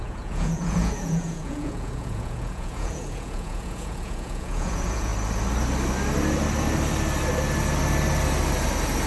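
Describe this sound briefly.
Heavy diesel engines running with a low steady rumble.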